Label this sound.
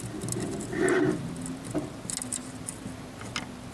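pliers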